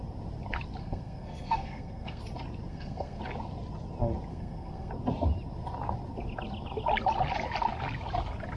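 Water splashing and sloshing around a kayak, with scattered light knocks and taps on the boat.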